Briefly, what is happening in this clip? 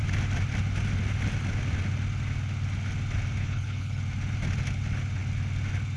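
Cruiser motorcycle engine running steadily at road speed, with a constant rush of wind over the microphone.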